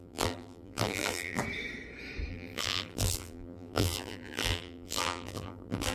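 Handling noise close to the microphone: about a dozen irregular sharp clicks and taps, with a brief light rustle about a second in.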